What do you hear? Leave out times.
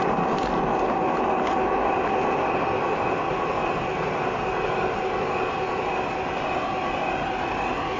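O27 model train running, heard from aboard: a steady electric motor and gear whine with wheels rolling on the rails.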